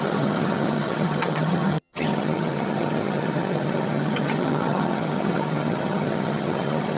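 Vegetables stir-frying in a wok: a steady sizzling hiss with a few sharp clinks of a utensil against the wok and a metal plate. The sound cuts out for an instant about one and a half seconds in.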